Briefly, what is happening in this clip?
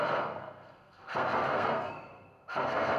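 Airsoft rifle firing on full auto in short bursts of rapid clicks.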